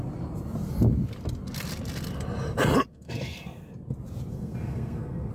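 Steady low rumble inside the cabin of a parked Ram van, with a couple of short knocks and rustles about half a second in and again about two and a half seconds in.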